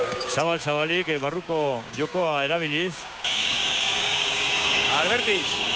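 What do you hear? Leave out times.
TV basketball commentary: a voice speaking over steady arena crowd noise.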